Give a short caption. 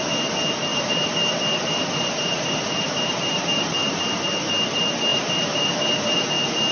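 Steady machinery noise as a TBL600 towbarless tractor tows an Airbus A380.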